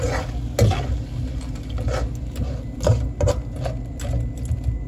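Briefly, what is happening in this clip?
A metal spatula scraping and clacking against a wok as crab pieces in sauce are stir-fried, with a light sizzle from the hot pan underneath. The strokes come irregularly.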